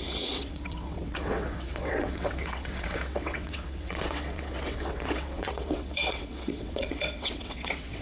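Close-miked eating: chewing and crunching toast and soft canned pasta in tomato sauce, with a metal spoon clinking and scraping against a glass bowl in short, irregular clicks. The sharpest clink comes about six seconds in.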